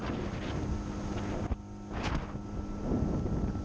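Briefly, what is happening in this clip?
Outboard motor of a small fishing boat throttling up.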